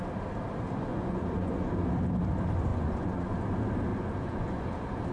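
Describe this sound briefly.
Continuous deep, steady noise from a sleep-noise track sold as white noise, its energy mostly low down rather than evenly spread.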